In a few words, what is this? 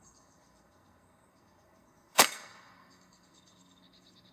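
air rifle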